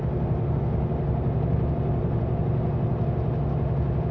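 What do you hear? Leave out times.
Kenworth W900L semi truck driving at a steady cruise: a steady engine drone with road and tyre noise, unchanging throughout.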